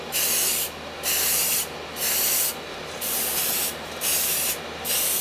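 Aerosol can of spray primer hissing in a series of short bursts, each about half a second long with brief pauses between.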